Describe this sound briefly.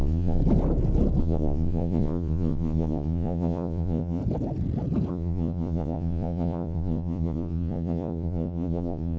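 Low, steady rumble of a car driving, heard from inside the cabin, with some wind noise on the microphone; it grows slowly quieter.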